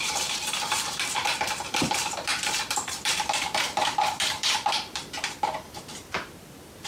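A stir stick rapidly clicking and scraping against the inside of a plastic cup as acrylic paint is mixed with pouring medium to thin it, heard as a faint run of quick light taps that stops about a second before the end.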